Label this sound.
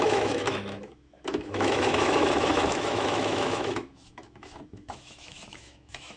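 sewing machine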